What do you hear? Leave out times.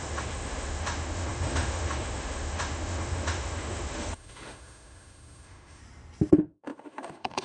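Indoor bike trainer running steadily under pedalling.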